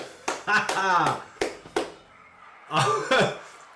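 A man laughing and exclaiming in short bursts, with a few sharp smacks in the first two seconds.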